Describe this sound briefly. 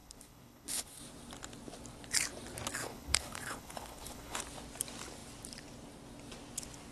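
Rice Krispie treat crackling and crunching as a child picks pieces off with his fingers and chews them: scattered small crisp clicks, over a faint steady hum.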